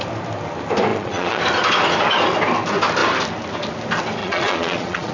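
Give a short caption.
Liquid poured in a spiral onto a hot iron griddle, sizzling.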